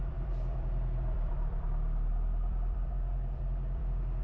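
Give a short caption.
Valtra tractor's diesel engine burbling steadily at low revs.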